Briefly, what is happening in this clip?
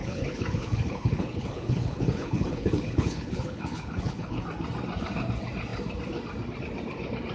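WDG-3A diesel locomotive's ALCO 16-cylinder engine chugging heavily under load as the train pulls away, with a steady low rumble of the moving train.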